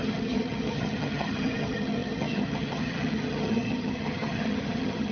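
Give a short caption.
Coal hopper wagons of a long freight train rolling steadily past close by, steel wheels running on the rails with a dense stream of clicks over a constant rumble.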